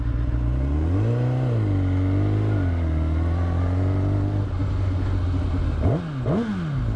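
Kawasaki sport bike's engine pulling at low, steady revs while ridden slowly. The revs rise and fall once after about a second, then two quick, sharp throttle blips about six seconds in, with a smaller rise near the end.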